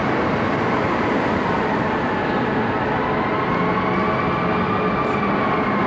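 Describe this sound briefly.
Steady city street noise, a constant rumble and hiss with a faint whine that slowly rises and falls in pitch.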